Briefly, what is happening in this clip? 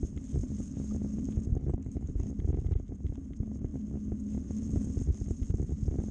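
Mountain bike riding over a wet, rough gravel and mud track: tyres rumbling and the bike rattling over bumps, with wind buffeting the helmet-mounted camera's microphone.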